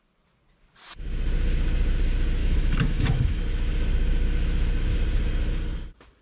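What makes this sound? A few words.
car engine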